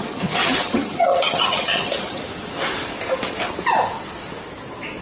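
Baby macaques giving short high calls that fall in pitch, one about a second in and another a couple of seconds later, among scattered light taps and clicks.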